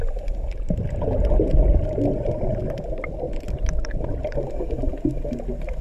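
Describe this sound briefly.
Water gurgling and bubbling, muffled as heard through a GoPro's waterproof housing underwater.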